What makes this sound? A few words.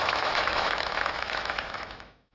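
crackling noise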